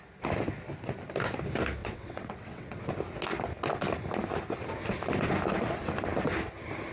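Paper crinkling and rustling with a run of sharp clicks and crackles: a plastic debit card being peeled off the paper card carrier it is glued to and handled against the paper.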